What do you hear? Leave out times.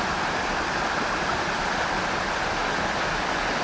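Waterfall cascading down rock close by.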